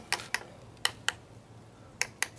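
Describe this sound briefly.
Light clinks of a spoon against a cooking vessel while stirring the food.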